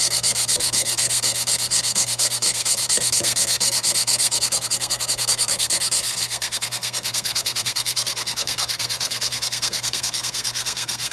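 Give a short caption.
Hand sanding a steel pocket-knife blade with 240-grit cloth-backed abrasive paper to take off light rust.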